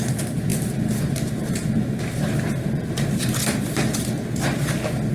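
Paper and packaging rustling and crinkling as items are handled, with scattered light clicks, over a steady low background hum.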